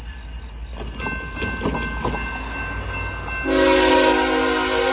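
CSX ES44AH locomotive's air horn sounds a chord of several notes, starting a little past halfway through and still sounding at the end. It plays over a railroad crossing bell that begins ringing about a second in, with a low rumble from the approaching locomotive underneath.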